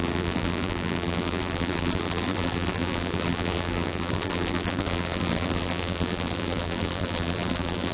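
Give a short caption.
Steady rushing roar of whitewater cascading down a narrow rocky gorge.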